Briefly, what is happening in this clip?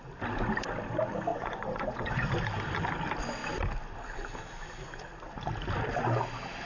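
Scuba diver breathing through a regulator, heard underwater.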